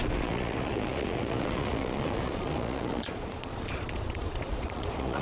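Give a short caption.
Surf washing in over a rocky shore, with wind on the microphone.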